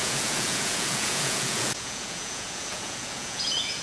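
Steady rushing noise of running water, which cuts off abruptly about two seconds in, leaving quieter outdoor ambience. A short high bird call sounds near the end.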